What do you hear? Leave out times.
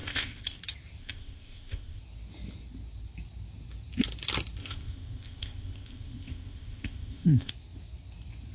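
A person eating a soft-baked biscuit.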